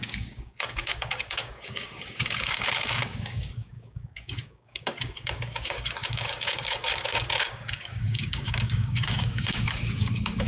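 Small screwdriver backing out the screws that hold a laptop battery in the chassis. It makes runs of rapid small clicks and ticks, broken by short pauses between screws.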